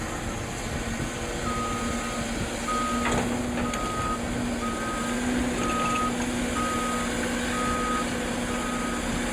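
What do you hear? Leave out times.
Diesel earthmoving machinery running steadily at a working pace.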